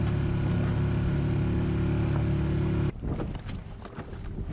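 Honda four-stroke outboard motor running steadily, pushing the small boat along under way. It cuts off abruptly about three seconds in, giving way to wind on the microphone and water splashing.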